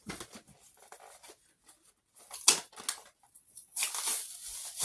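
Crinkling and tearing of a card-backed plastic toy package being worked open by hand, in scattered short crackles, with a sharp crack about two and a half seconds in and a longer rustle near the end.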